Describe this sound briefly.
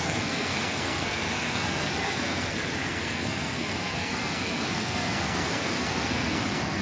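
Small waves washing steadily over a pebble shore, with wind buffeting the microphone.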